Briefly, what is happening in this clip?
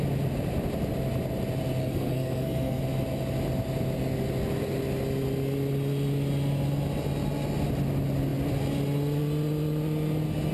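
Suzuki GSX-R750 inline-four engine running at a steady road speed, its pitch dipping and climbing back a few times, under a heavy rush of wind and road noise at the side fairing.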